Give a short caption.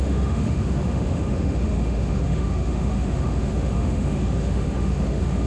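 Steady cabin rumble of a passenger airliner landing, engine and airflow noise with a faint steady whine.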